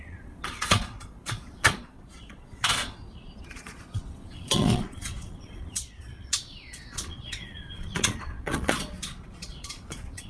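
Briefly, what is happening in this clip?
Metal parts of a Weber Original Kettle charcoal grill clanking and clinking as they are handled and fitted together: the wheels pressed onto the legs and the legs set into the bowl. Irregular sharp knocks, a few much louder than the rest.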